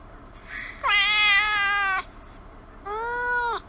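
A cat meowing twice: a long, fairly level meow lasting about a second, then a shorter meow that rises and falls.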